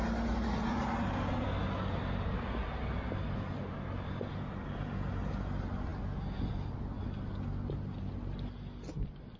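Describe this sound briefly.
Street traffic.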